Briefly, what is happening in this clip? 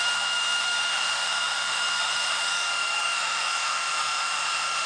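Rolls-Royce Spey turbofans of a parked Hawker Siddeley Nimrod running on the ground: a steady jet rush with a strong high-pitched turbine whine.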